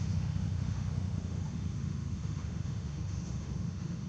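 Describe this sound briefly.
A steady low engine-like hum.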